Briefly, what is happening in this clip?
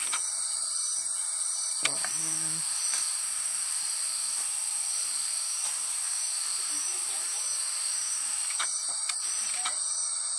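Rainforest insect chorus: a steady, high-pitched drone of many insects singing at several pitches at once.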